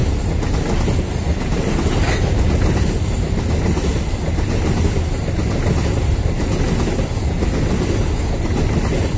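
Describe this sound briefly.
Long loaded Babaranjang coal train of open-top wagons rolling past on the adjacent track. Its wheels make a steady rumble with a regular clickety-clack over the rail joints.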